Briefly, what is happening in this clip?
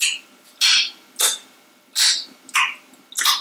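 A person chewing loudly with the mouth open.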